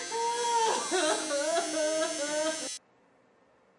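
Electric tattoo machine buzzing steadily while a woman's voice cries out over it, rising and falling in pitch; both cut off abruptly about three seconds in, leaving quiet room tone.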